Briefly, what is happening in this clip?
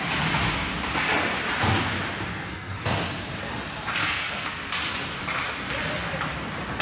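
Ice hockey play on the rink: skates scraping the ice under a steady hiss.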